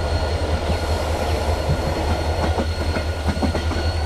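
ES2G Lastochka electric train running, with a steady low rumble, a thin whine from the drive that starts to climb in pitch near the end as it picks up speed, and irregular clicks from the wheels on the track.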